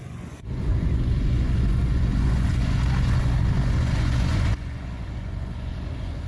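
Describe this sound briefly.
Light-aircraft piston engines and propellers running on a grass field, a steady low drone. It cuts abruptly between engines several times.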